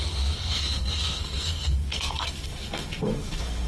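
Utility knife cutting wallpaper along a straight edge at the ceiling line: faint scratching with small clicks, and a few sharper clicks about two seconds in.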